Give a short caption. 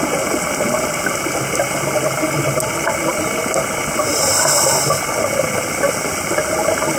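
Underwater sound of a scuba diver's regulator.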